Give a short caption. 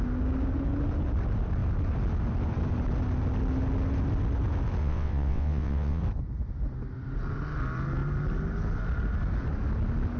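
Porsche 997.1 Carrera's 3.6-litre flat-six on its stock OEM exhaust, accelerating away through the gears at ordinary pace: the engine note climbs, drops back at each upshift and climbs again several times. A heavy low wind rumble on the following camera's microphone runs under it.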